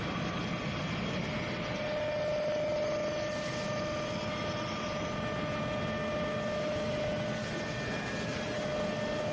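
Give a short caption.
CNC wood-turning lathe running and cutting a spinning wooden blank: steady loud machine noise with held tones that shift in pitch now and then.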